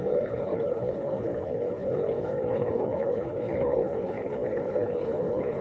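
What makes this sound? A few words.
underwater noise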